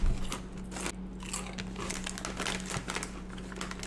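Crunching on Quest Chili Lime protein chips, a run of quick sharp crackles, with the crinkle of the plastic chip bag as a hand reaches in for another chip near the end.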